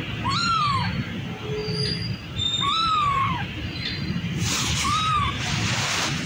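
Young kitten mewing: three high, thin mews about two and a half seconds apart, each rising then falling in pitch. Brief soft rustling sounds in the second half.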